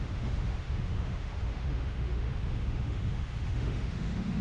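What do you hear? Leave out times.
Wind rushing over the microphone of a moving road bicycle, with the tyres rumbling over brick pavers.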